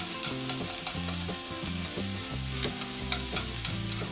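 Sliced onion and scallions sizzling in hot oil in a nonstick frying pan as they are briefly stir-fried, with light clicks of chopsticks against the pan.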